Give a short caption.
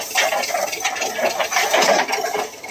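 Wet gill net being worked over the bow of a small metal boat: water dripping and splashing off the mesh, with irregular clicks and knocks of the net against the hull.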